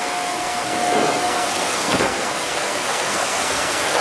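Steady hiss of an Osaka Metro Midosuji Line subway train standing at an underground platform with its doors open, with a faint steady tone in the first half and a couple of faint knocks.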